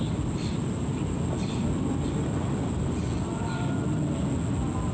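Rural outdoor ambience: a steady, high-pitched insect drone, with a few faint bird chirps and a low rumble beneath.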